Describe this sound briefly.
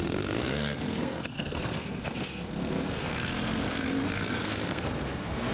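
Motocross dirt bike engine running hard under the rider, its note rising and falling again and again as the bike accelerates, shifts and backs off through the track.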